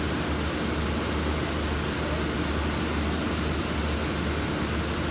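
Steady low diesel drone of a standing passenger train idling at the platform, its engines and generators running with an even low hum.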